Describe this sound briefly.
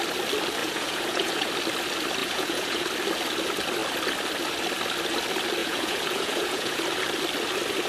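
Steady rushing and trickling of a mountain stream, an even wash of water noise that does not change.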